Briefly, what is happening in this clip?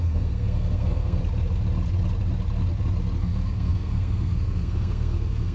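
Dodge Ram SRT-10's 8.3-litre V10 heard at the tailpipes.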